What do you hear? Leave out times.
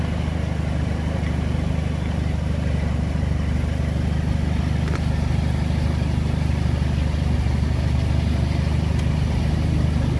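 Steady low hum of an idling car engine.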